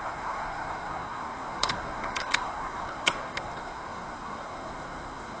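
Steady outdoor insect drone with a few light, sharp clicks from about one and a half seconds in; the loudest click comes about three seconds in.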